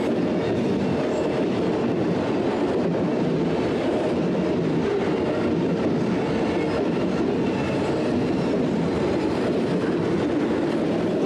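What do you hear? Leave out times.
Freight train of auto-rack cars rolling past: a steady rumble of steel wheels on rail, with light clicks as the wheels cross rail joints.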